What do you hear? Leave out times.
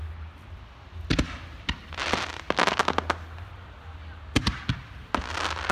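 Aerial firework display going off overhead.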